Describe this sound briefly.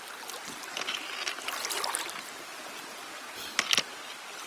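Shallow river flowing over rocks, a steady rush of water.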